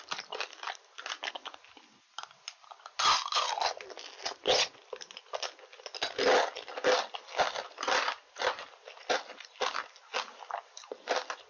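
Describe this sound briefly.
Close-miked crunching and chewing of strawberry tanghulu: the hard, glassy sugar shell cracking and shattering between the teeth, with several louder bursts of crackling.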